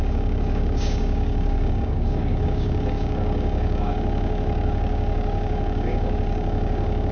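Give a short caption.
Optare Solo SR single-decker bus's engine idling steadily while the bus stands still, heard from inside the passenger cabin.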